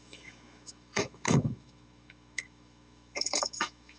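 Two sharp taps about a second in, then a quick cluster of light clicks near the end: a small wire-leaded chip capacitor and bus wire being handled and set down on a steel bench block. A faint steady electrical hum runs underneath.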